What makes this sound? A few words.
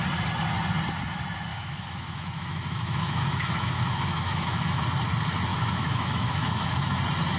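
combine harvester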